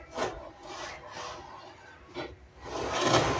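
Soft rubbing and light tapping of hands handling food as thin sucuk slices are laid on bread in an open sandwich toaster, a little louder in the last second.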